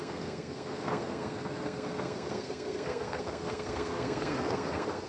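Outboard motor of a small boat under way, running steadily, with a thin steady whine over it and wind buffeting the microphone; a brief rush of wind or spray comes near the end.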